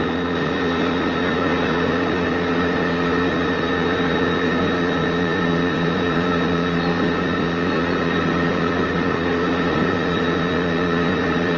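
Side-by-side utility vehicle's engine running at a steady speed with a constant drone, under an even rush of wind and tyre noise.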